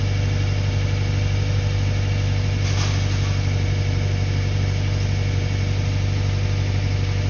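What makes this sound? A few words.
machine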